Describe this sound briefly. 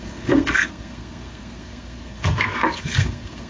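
Hot-swap hard-drive caddy being pulled out of one small tower server's drive bay and slid into another's: a scattering of separate clicks, knocks and sliding rubs of the tray in its bay rails.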